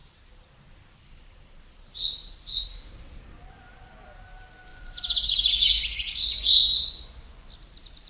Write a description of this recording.
Binaural recording of a greenfinch and redstart singing with a rooster in distance. Recorded with Soundman OKM on Sony PCM D100